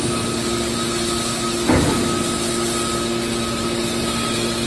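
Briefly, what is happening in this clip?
Hydraulic scrap metal baler running: the pump hums steadily while the cylinders swing the press lid closed.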